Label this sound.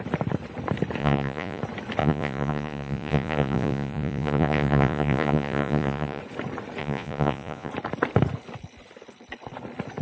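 mountain bike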